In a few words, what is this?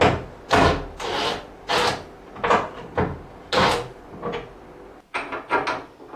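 kitchen cabinet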